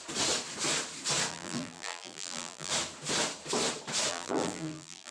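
A wet blanket being scrubbed by hand in a basin, the cloth rubbed against itself in rhythmic swishing strokes, about two to three a second.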